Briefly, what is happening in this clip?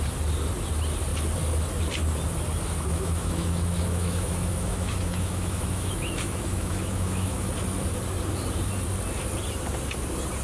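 Steady high-pitched chorus of insects buzzing, with a steady low hum underneath and a few faint clicks.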